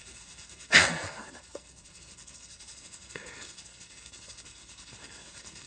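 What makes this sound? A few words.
breath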